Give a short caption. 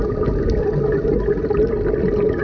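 Underwater: the steady drone of a boat's engine and propeller carried through the water, one pitched hum with overtones over a low rumble.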